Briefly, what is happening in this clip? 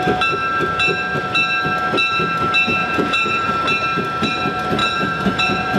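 Steam train crossing a bridge, running steadily with a constant high-pitched ringing of several tones held over the rumble.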